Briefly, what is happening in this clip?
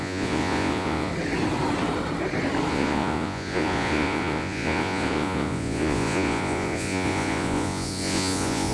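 ICE high-speed electric train passing close by at speed: a loud, steady rush of wheels on rail and air.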